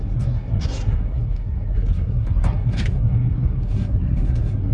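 A few light, sharp clicks of small stainless steel standoffs and a screwdriver being handled, over a steady low rumble.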